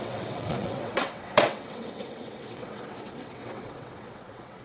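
Skateboard wheels rolling over concrete, with the tail snapping for an ollie about a second in and a loud clack of the board landing half a second later at the foot of a three-stair. The wheels then roll out across asphalt, fading.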